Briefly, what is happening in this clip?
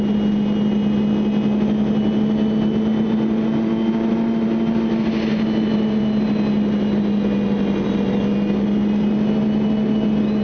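A MAN natural-gas (CNG) articulated city bus driving, heard from inside the passenger cabin, with a steady engine-and-drivetrain drone.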